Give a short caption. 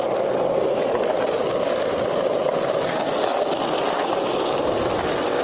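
Skateboard wheels rolling over rough parking-lot asphalt in a steady rumble, broken by occasional sharp clacks of the boards.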